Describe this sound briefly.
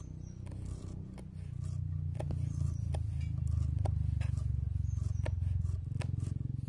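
Cabbage being sliced on an upright curved-blade cutter (aruvamanai).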